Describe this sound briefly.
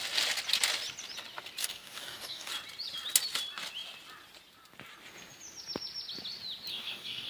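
Dry leaves and twigs rustling, snapping and crackling as they are handled and laid for a small fire.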